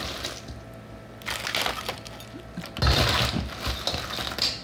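Boiled crawfish being scooped out of the pot: their hard shells clatter and clink against each other and the cookware, with a solid knock about three seconds in.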